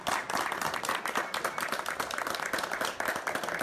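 Audience applause: many hands clapping in a dense, continuous patter.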